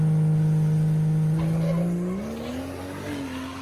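Cummins diesel race truck engine running hard at a steady pitch, then rising in pitch over the last two seconds before cutting off suddenly.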